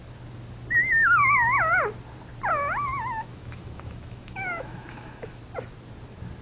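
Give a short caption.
Young puppies whimpering.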